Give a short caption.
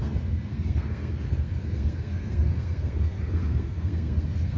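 Freight train rolling past, a steady low rumble of wheels on the rails.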